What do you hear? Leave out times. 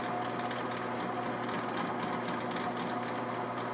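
Benchtop drill press running steadily with a constant low hum, boring holes through a thick wooden block.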